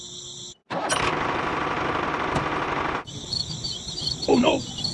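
Insects trilling steadily, broken by an abrupt cut, then about two seconds of a loud, rapid rattling buzz, after which the insect trill returns with a brief lower sound near the end.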